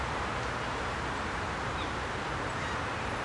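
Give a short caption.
Steady outdoor background hum with a few faint, high bird chirps scattered through it.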